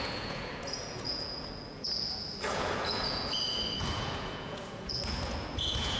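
Basketballs thudding on a hardwood gym floor several times, each hit echoing through the large hall, with short high squeaks in between.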